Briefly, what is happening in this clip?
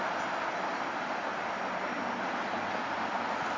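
Street traffic with a Flexity Outlook streetcar rolling away down the street.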